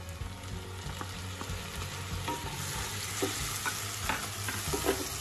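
Onions and chopped tomatoes sizzling in butter in a nonstick kadhai while a spatula stirs them, scraping and tapping against the pan. The sizzle grows louder about halfway through.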